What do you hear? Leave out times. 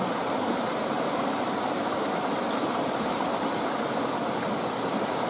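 Small river flowing fast over rocks: a steady, even rushing of water.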